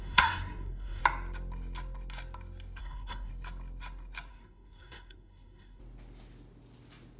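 Chef's knife chopping garlic cloves on a wooden cutting board: two heavy chops about a second apart, then a quick run of light, rapid chops as the garlic is minced, growing fainter and stopping about five seconds in.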